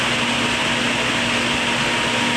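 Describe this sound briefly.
Steady hiss with a faint constant hum underneath: background room noise of the kind a running fan or air conditioner makes.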